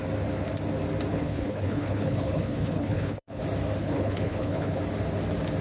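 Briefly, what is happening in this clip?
Puffed-rice (muri) making machine running steadily while rice is fed through it.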